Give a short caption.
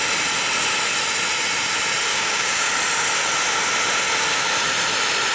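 A Venturi vacuum valve runs with a steady, loud rushing hiss of air. It is drawing the air out from behind a tote liner, so the liner is pulled out against the tank's sidewalls.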